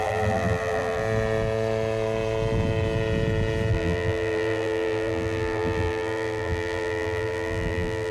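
Engine of a 1:5 scale radio-controlled Stearman PT-17 model biplane in flight: a steady droning note at flying power that slowly fades as the model climbs away.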